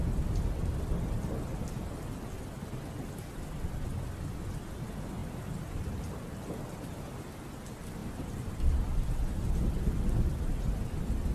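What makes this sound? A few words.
thunderstorm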